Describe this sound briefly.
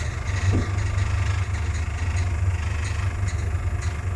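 1972 Wertheim (Schindler) traction elevator, modernized by ThyssenKrupp in 2006, travelling downward: a steady low rumble of the car running in the shaft.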